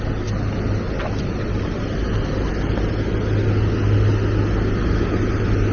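A vehicle engine's steady low hum over the rush of street traffic, swelling a little about four seconds in.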